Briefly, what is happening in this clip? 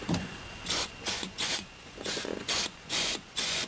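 Aerosol can of brake cleaner sprayed in several short hissing bursts into an electrical connector plug to clean its contacts.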